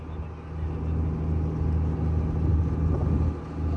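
Engine of a small passenger boat running under way, a steady low drone that gets louder about a second in.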